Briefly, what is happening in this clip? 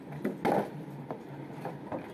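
A partly water-filled plastic Bisleri bottle thuds onto the floor as it is flipped.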